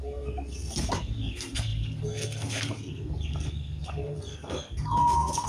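Chickens clucking, with short calls scattered among a few sharp knocks; the loudest call comes about four and a half seconds in.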